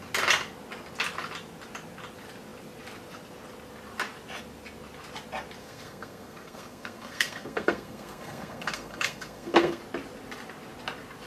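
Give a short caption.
Hard plastic parts of a toy gel ball blaster clicking, knocking and rattling as they are handled and fitted together.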